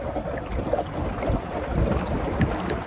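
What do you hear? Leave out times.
Wind buffeting the microphone, with the low, steady noise of a small boat on the water.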